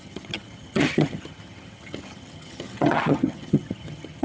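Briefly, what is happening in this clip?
Coconuts thudding and knocking.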